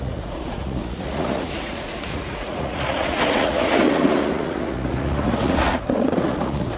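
Snowboard sliding and scraping over packed, chopped-up snow while riding downhill, with wind buffeting the microphone; the scraping swells louder around the middle.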